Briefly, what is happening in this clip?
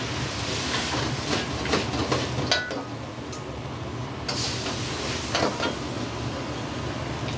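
Cooking in a Chinese wok: food sizzling, with a ladle clanking and scraping against the wok in scattered knocks. A steady low hum runs underneath.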